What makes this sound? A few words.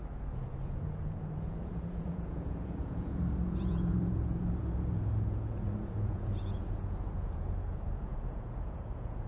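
bird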